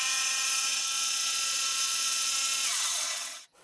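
Electric jigsaw running steadily as it cuts through the last short strip of an oak circle. About three seconds in it is switched off, and its whine falls in pitch as the motor winds down, then stops.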